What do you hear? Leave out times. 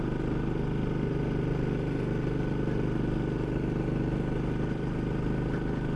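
Suzuki C50 cruiser's V-twin engine running steadily at cruising speed.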